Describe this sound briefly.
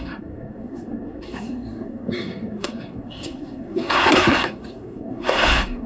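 Cardboard retail box and black plastic display case being handled and slid apart: scattered sharp clicks and knocks of hard plastic.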